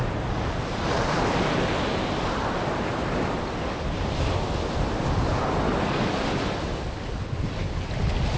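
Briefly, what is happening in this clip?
Ocean surf breaking and washing up a sandy beach.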